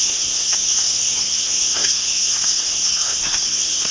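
Steady, high-pitched insect chorus, with a few faint short ticks scattered through it.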